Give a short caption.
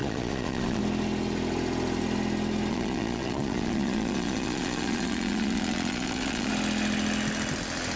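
Kubota D1105 three-cylinder diesel engine of a Jacobsen LF1880 fairway mower running steadily at working speed.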